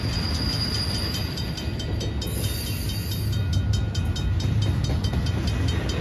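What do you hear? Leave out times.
CN freight train led by GE ET44AC diesel locomotives approaching slowly and rolling past.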